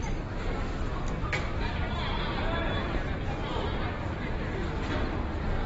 South Xizang Road Station, Shanghai - Walking in the subway station
Walking in the subway station, From the station entrance, Via escalators, After walking in the hall, Toward the platform, Voice message broadcasting station, Binaural recording, Zoom H6+ Soundman OKM II